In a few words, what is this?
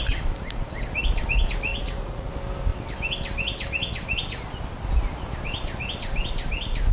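songbird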